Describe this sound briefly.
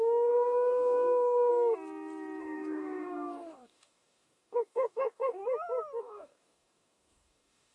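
Wolves howling.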